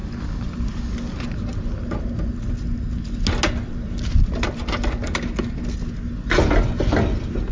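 Hands and a pair of pliers handling wiring at an outdoor AC condensing unit: scattered small clicks and rustles, a sharp click about three and a half seconds in and a few more near the end.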